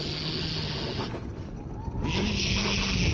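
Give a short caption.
Alpine coaster sled running downhill on its steel rails.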